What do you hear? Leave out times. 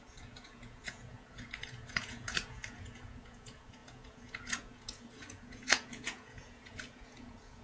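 Tin foil and duct tape crinkling and crackling as they are wrapped and pressed by hand, in scattered sharp clicks.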